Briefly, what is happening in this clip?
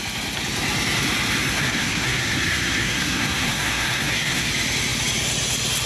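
The engine driving a homemade bandsaw mill runs steadily with a fast, even pulsing.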